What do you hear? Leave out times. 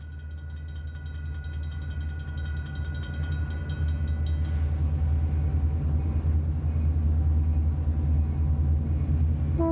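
Western Pacific GP40 diesel-electric locomotive approaching under power, its EMD V16 engine a steady low drone that grows louder. Its multi-note air horn sounds two long blasts.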